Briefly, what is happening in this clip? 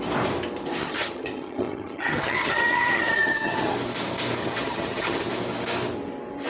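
Arc welding on a metal stair railing.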